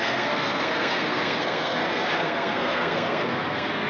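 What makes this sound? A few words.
jet airliner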